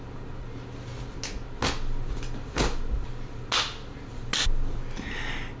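About five sharp snaps, spaced unevenly over roughly three seconds, over a low steady hum.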